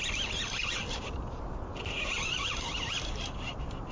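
Fishing reel being cranked to bring in a hooked fish. It gives a squeaky, chattering whir in two spells of about a second each, with a short pause between.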